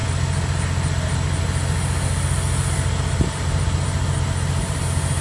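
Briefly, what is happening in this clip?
Delivery truck engine idling with a steady low rumble.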